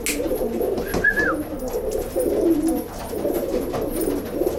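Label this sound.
pigeon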